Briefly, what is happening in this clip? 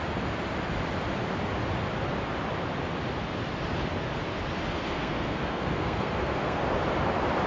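Ocean surf breaking and washing around rocks below a sea cliff.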